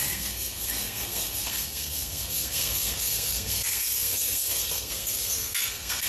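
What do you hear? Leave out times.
Scraping and rubbing noises with several sharp clicks as a worker handles a glass-door frame during installation.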